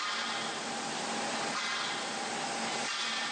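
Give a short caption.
Hot piercing mill line for seamless steel tubes running.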